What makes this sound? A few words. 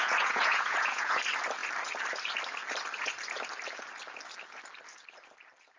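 applause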